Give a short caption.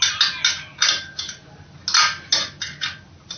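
A small wrench working the screw of a metal clamp on a motorcycle exhaust pipe: irregular sharp metallic clicks and taps, some in quick runs, as the clamp is tightened.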